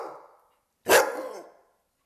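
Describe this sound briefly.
Basset hounds at play: faint scuffling.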